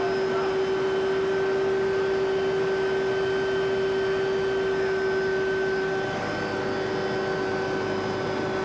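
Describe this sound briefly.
Helicopter cabin noise in flight: a steady whine over a dense rushing noise from the rotor and airflow.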